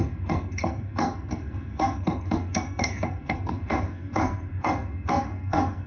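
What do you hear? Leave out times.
Metal fork knocking repeatedly against the inside of a ceramic mug, bashing Oreo biscuits into a little milk.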